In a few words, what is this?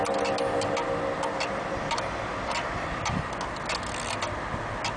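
wall clock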